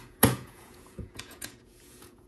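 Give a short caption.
Small plastic LEGO pieces clicking, clattering and being snapped together by hand, in irregular bursts of light ticks with a few louder snaps.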